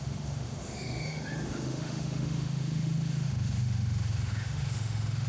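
Steady low drone of an engine running, with a few brief bird chirps.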